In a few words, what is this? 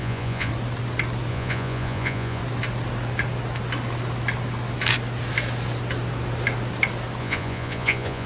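ticking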